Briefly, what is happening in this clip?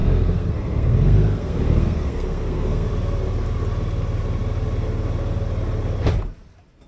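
Honda Gold Wing motorcycle.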